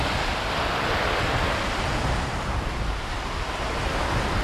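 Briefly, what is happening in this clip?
Wind buffeting the microphone in a steady low rumble over small waves washing and lapping in the shallows.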